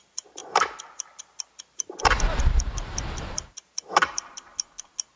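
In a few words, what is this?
ticking sound effect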